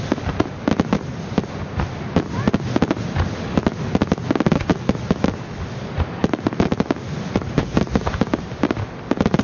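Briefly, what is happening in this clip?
Aerial firework shells bursting in a rapid-fire barrage.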